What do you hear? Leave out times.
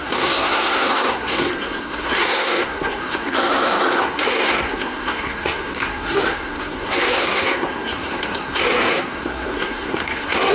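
A steaming pot of Shin Ramyun boiling, with light clinks of tongs and chopsticks.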